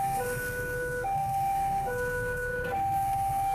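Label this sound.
level crossing alarm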